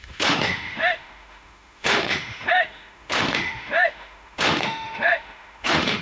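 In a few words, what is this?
rifle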